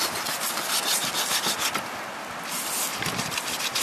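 Knife blade cutting and scraping along a raw lamb rib rack, slicing meat and fat away from the ribs in a run of short scrapes, with a brief lull about two seconds in.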